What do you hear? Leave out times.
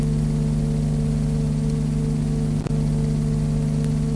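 Steady electrical hum with an evenly pulsing higher tone above it, over a layer of hiss, with no sound from the sea or birds on screen.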